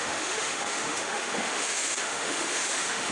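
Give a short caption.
Shallow stream running over rocks and pebbles, a steady rush of water.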